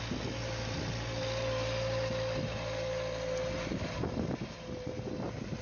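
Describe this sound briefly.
Bobcat 753C skid steer's Kubota V2203 2.2-litre four-cylinder diesel running while the machine drives.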